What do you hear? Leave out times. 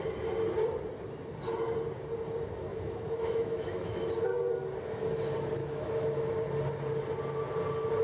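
A Queensland Rail ICE electric multiple unit running past the platform.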